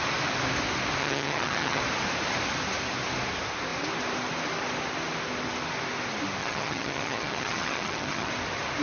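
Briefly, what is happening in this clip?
Heavy rain falling in a steady, even hiss, a dense downpour.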